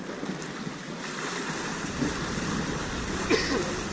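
Water rushing past the hull and wind aboard a J/111 racing sailboat under way: a steady, even rush, with a brief sharp sound about three and a half seconds in.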